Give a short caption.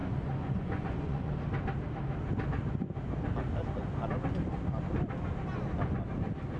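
A large engine running steadily: a continuous low drone with a faint constant higher tone over it.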